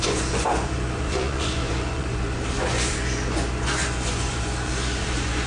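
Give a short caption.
Steady low electrical hum with a few scattered light clicks and knocks.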